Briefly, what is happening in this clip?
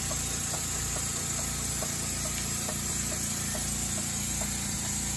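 Small oscillating-cylinder model engine running steadily on compressed air, with a light, regular ticking.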